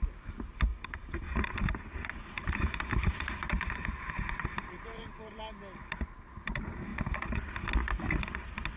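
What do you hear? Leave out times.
Airflow buffeting an action camera's microphone in paraglider flight: a rough, gusty rush broken by frequent uneven crackles and thumps.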